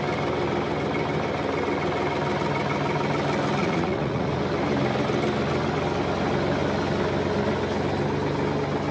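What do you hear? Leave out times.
Farm machinery engine running steadily at a constant pitch.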